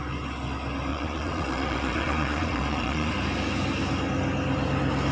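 Diesel locomotive hauling a passenger train as it approaches, its engine drone growing steadily louder.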